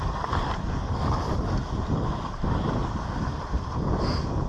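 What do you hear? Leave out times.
Wind buffeting the camera microphone at skiing speed, mixed with the steady hiss of skis sliding over groomed snow.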